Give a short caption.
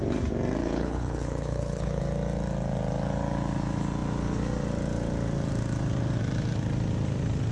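ATV engines running, the revs rising and falling as the machines are throttled along the trail.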